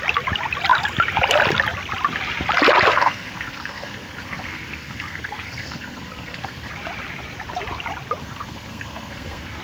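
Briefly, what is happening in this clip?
Irrigation water flowing steadily along a field channel and through a flooded wheat field.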